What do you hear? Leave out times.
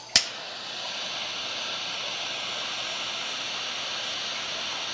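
Butane torch lighter clicking on.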